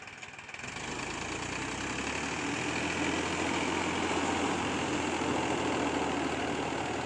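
Powertrac tractor's diesel engine running steadily as it tows a loaded water tanker, with the tyres crunching over loose crushed stone. The engine gets louder about half a second in.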